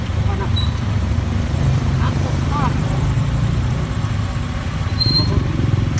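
Steady low rumble of wind and road noise on a microphone riding along on a moving bicycle, with faint voices of other riders. A short high beep comes about four and a half seconds in.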